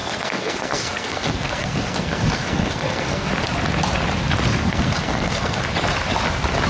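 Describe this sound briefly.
Footsteps of a large crowd of marathon runners on cobblestones, a steady dense patter of many feet, with indistinct voices mixed in.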